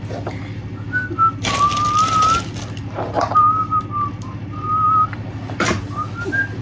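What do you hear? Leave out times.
A person whistling a wandering tune in short, gliding phrases, with toys being handled and rustled now and then.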